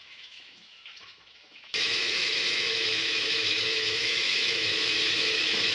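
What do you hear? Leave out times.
Osterizer glass-jar blender puréeing boiled green tomatoes and serrano chiles into salsa.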